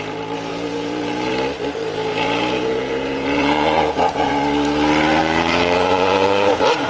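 Yamaha XJ6 inline-four with a straight pipe and no muffler, accelerating hard through the gears. The engine note climbs, drops back sharply at each of three upshifts, and gets louder about halfway through.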